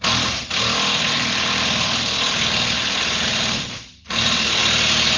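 Impact wrench hammering on a socket and extension, loosening a rusted 15 mm motor mount bolt. It runs in two long bursts with a short pause between them, a little past halfway.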